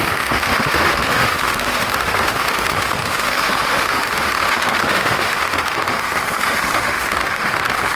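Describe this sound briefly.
Freight train hauled by two diesel locomotives running past, its engines and wheels making a steady rumble that slowly fades as it pulls away.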